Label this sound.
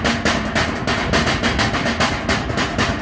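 drum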